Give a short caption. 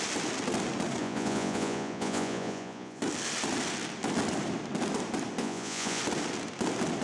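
Mascletà firecracker barrage.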